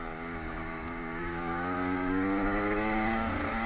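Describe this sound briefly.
Two-stroke dirt bike engine under hard throttle, its pitch climbing as it revs out and dropping back at each gear change.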